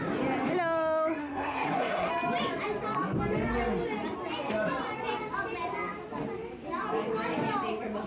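A crowd of young children talking and calling out at once in a room, with one loud, high call about a second in.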